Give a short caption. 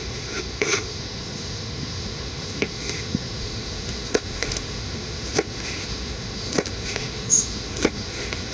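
A dozen or so sharp clicks and knocks of small items being handled.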